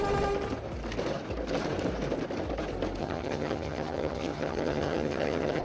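Plastic toy dump trucks' wheels rolling over gravel and packed dirt, a steady gritty crackle of small clicks. A held pitched tone ends about half a second in.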